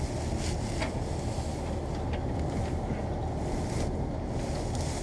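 Bizon Z040 combine harvester's diesel engine running steadily, with straw rustling as hands pull a blockage of lodged crop out of the header's feeder chain.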